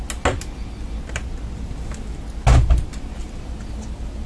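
Light clicks and taps of a small screwdriver and gloved fingers working on a laptop's plastic screen bezel, with one much louder thunk about two and a half seconds in.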